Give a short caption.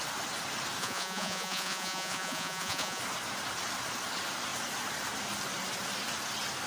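Steady hissing noise with a faint low hum that comes and goes.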